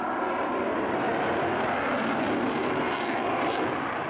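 Loud jet noise from an F-16 fighter's single jet engine as the aircraft flies its display, swelling sharply at the start and then holding steady.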